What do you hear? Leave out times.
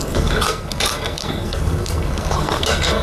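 Two people eating rice and mashed vegetable dishes with their hands: chewing and mouth sounds, with fingers mixing rice on steel plates and scattered clicks and clinks of the metal dishes.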